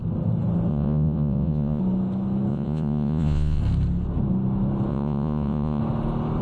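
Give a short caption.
Mercedes-AMG C63's V8 heard from inside the cabin under hard track driving.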